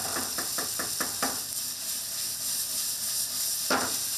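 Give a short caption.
Food sizzling in a hot frying pan while it is stirred, with sharp clicks and taps of a utensil against the pan.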